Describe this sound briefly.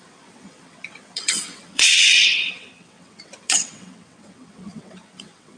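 Irregular sharp clicks and knocks, a dozen or so, some in quick clusters.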